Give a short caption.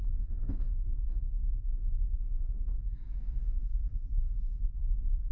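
Steady low rumble of the ferry's engines and hull vibration heard inside a cabin.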